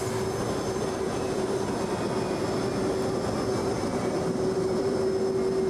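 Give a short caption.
Boeing 767-300's twin turbofan jet engines at taxi power: a steady whine over a rumble, growing gradually louder as the jet taxis up and passes close by.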